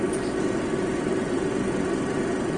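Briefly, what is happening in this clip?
Steady mechanical hum with a low tone throughout.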